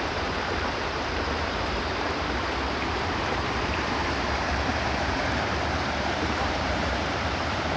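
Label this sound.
creek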